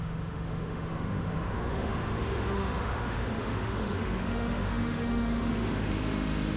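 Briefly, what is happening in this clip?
City street ambience: a steady low hum of motor vehicle engines, with passersby's voices now and then.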